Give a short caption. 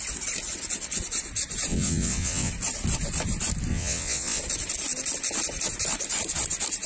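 Knife scraping the scales off a whole pomfret: a fast, continuous run of short rasping strokes.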